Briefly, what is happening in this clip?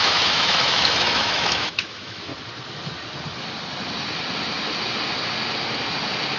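00 gauge model freight wagons running past close by.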